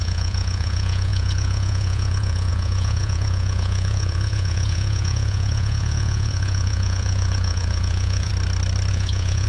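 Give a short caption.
A 1952 Ferguson TED20's 2.1-litre four-cylinder TVO engine running steadily under load as the tractor pulls a two-furrow mounted plough, with a steady high whine over it.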